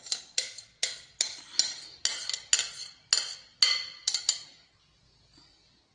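A spoon knocking and scraping against the inside of a glass bowl in a quick run of sharp clinks, a dozen or so over about four seconds, as marinated cauliflower pieces are scraped out into a pan. The clinks stop about four and a half seconds in.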